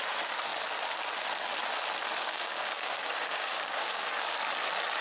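Diced meat, onion and jalapeño sizzling steadily in a hot sauté pan, with scattered faint crackles.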